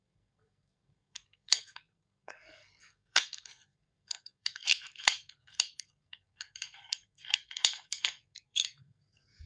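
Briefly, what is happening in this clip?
Metal parts of a field-stripped KJ Works KP02 (Sig Sauer P229) gas airsoft pistol clicking and scraping as they are handled: the recoil spring and guide rod set down and the barrel with its hop-up unit worked out of the slide.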